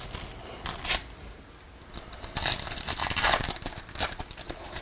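Foil baseball card pack wrapper being torn open by hand, crinkling in several short bursts.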